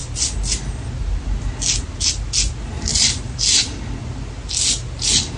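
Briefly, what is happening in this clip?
Shave It Shadow aluminium double-edge safety razor scraping through lathered stubble on the cheek: short, faint strokes in quick runs of several, with brief pauses between runs.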